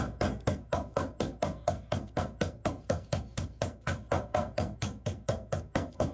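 A light meat mallet pounding boneless chicken breast flat on a wooden cutting board, a quick, steady run of thuds at about five strikes a second. The breast is being beaten into a single thin piece for rolling.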